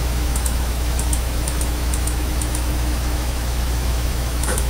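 Light clicks from a computer at the desk, mostly coming in quick pairs, about two pairs a second for the first three seconds, then a pause and one more pair near the end. A faint steady low hum runs underneath.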